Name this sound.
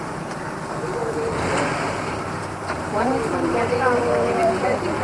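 car engine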